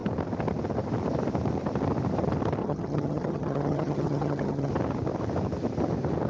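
Wind noise on the phone's microphone: a steady, dense low rumble with no break.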